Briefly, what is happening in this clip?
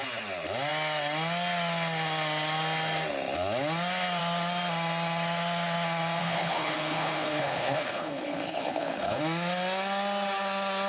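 Two-stroke chainsaw cutting into the base of a standing tree, running at full throttle with its pitch sagging under load.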